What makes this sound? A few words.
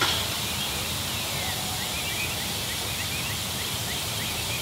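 birds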